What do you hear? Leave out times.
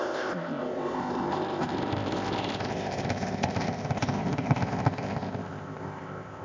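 Drag boats' racing engines running at full throttle on their runs, their engine note sweeping down and up as each boat passes. Several runs follow one another, each breaking off abruptly into the next.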